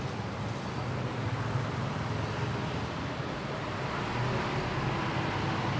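A motor vehicle's engine running steadily, with a low-pitched drone.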